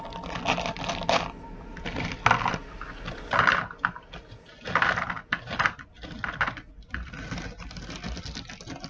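Crinkly plastic candy bag rustling and crackling as it is handled and shaken, with sour gummy candy rings dropping into a paper cup. The crackling comes in irregular bursts and thins out near the end.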